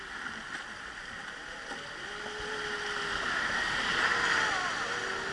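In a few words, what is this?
river rapids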